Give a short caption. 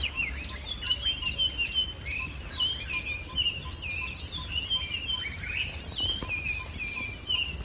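A group of animals giving rapid, overlapping high chattering calls in two long bouts.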